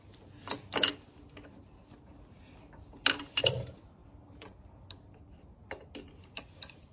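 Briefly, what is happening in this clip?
Scattered metallic clicks and clanks of a screwdriver and ratchet wrench knocking against a Honda CT70's flywheel and the flywheel puller, as the flywheel is held and the puller worked.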